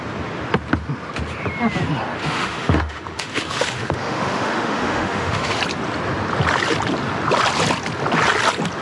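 Kayak paddle strokes splashing and dripping in shallow water, a splash roughly every second, with a few sharp knocks among them, the heaviest a dull thud about three seconds in.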